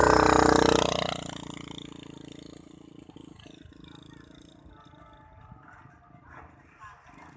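KXD 50 cc mini dirt bike's small two-stroke engine revving as the bike pulls away, loud at first and then fading over the next few seconds as it rides off into the distance.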